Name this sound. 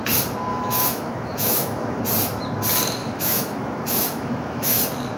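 spray paint can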